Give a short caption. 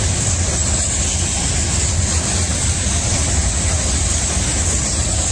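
Freight train of hopper cars rolling past: a loud, steady rumble of steel wheels on the rails with a constant high hiss above it.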